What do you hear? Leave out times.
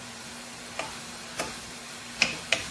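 Two wooden spatulas tossing and stirring rice noodles in a metal pot, knocking and scraping against the pot now and then.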